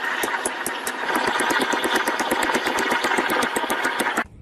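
A machine running with rapid, evenly spaced knocks over a steady hiss. The knocks speed up about a second in, and the sound cuts off suddenly near the end.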